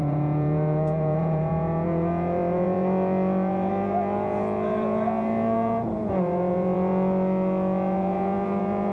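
Fiat Seicento rally car's engine heard from inside the cabin, pulling under acceleration with its pitch climbing steadily. It drops sharply at an upshift about two-thirds of the way in, then climbs again, with another shift near the end.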